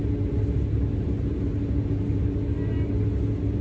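Combine harvester running while cutting soybeans and unloading into a grain cart, heard inside the cab: a steady low drone with a constant hum.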